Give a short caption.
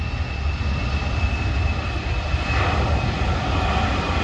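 Airbus A320-214's CFM56 turbofan engines at takeoff power as the airliner accelerates down the runway and lifts off: a steady high whine over a deep rumble.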